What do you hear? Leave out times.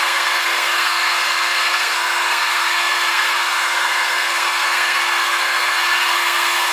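Heat gun running steadily, blowing hot air to dry screen-printing ink on a t-shirt: a constant rush of air with a steady hum beneath it.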